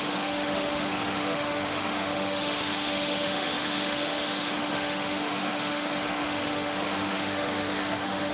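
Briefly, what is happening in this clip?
CNC nesting router's spindle running while it routes an MDF panel: a steady whine over a broad rushing noise of the cut and dust extraction.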